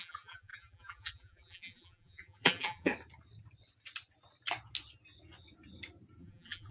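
Close-up eating sounds: scattered wet mouth clicks and smacks from people chewing pork curry and rice, with two sharper clicks close together about two and a half seconds in.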